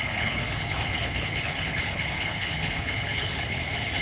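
Steady low rumble of outdoor street background noise, like traffic or an engine running at a distance, with a faint steady high whine over it.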